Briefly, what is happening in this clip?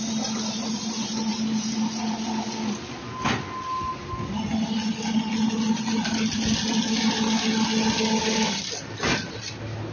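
Double-wire fully automatic chain link fence machine weaving 5 mm wire, running in repeating cycles.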